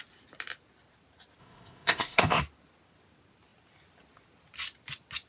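Paper craft pieces being handled and pressed onto a card: a short rustle a little over one and a half seconds in, then a few small rustles and clicks near the end, with near silence between.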